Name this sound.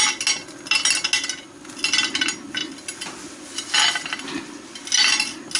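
pistachios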